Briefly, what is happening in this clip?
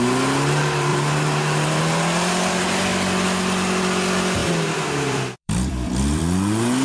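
Engines of off-road 4x4 vehicles revving hard, the pitch rising, holding and falling again and again as they drive through mud. Three abrupt cuts split the sound into four stretches.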